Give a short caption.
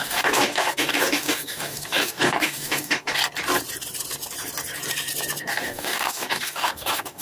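Quick, irregular scraping, rubbing and tapping, over a faint steady low hum.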